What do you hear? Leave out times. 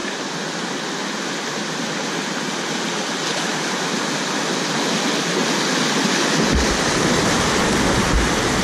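Whitewater river rushing over rapids, a steady wash of water noise heard close from a kayak.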